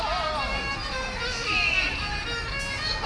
和平公園虹口區 - woman singing
A woman is singing the corner, A lot of people are playing cards behind, Binaural recording, Zoom H6+ Soundman OKM II
23 November, 10:55